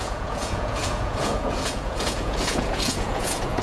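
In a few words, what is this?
steam locomotive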